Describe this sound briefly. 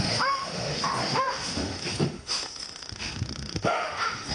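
Dogs barking in play, a string of separate short barks and yaps, some rising and falling in pitch, with a white Pomeranian's higher yaps among them.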